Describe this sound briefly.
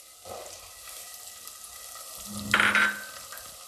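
Chopped onion frying in hot oil in a pressure cooker.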